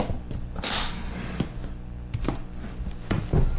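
Opening and handling a box of trading cards: a sharp click about a second in, then several lighter knocks and taps, ending in a dull thump.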